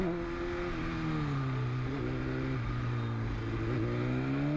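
BMW S1000RR's inline-four engine running at low speed in traffic, over wind and road noise. Its note sags a little as the throttle eases, then climbs near the end as the bike accelerates.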